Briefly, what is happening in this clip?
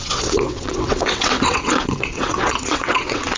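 Close-miked biting and chewing of crispy fried chicken (Mexicana Ppurigo chicken): irregular crunches of the fried coating with chewing between, a few crunches sharper and louder than the rest.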